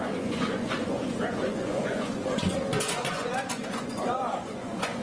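Several people talking at once in the background, with a few sharp knocks about two and a half seconds in as a large aluminium boiling pot is stood upright on the concrete.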